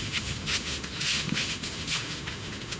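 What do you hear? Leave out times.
Outdoor garden ambience.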